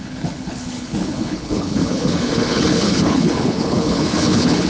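DART electric commuter train passing close by, its wheels clattering over the track. It grows louder over the first two seconds, then runs on steadily with a rushing hiss.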